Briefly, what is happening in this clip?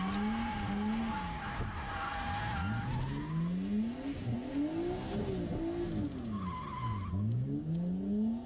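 Nissan Cefiro's RB25 straight-six heard from inside the cabin, revving up and falling back again and again as the car is drifted.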